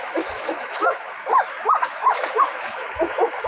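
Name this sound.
animal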